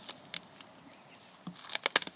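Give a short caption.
A dog tearing at a car's rubbery Plasti Dip coating with its mouth.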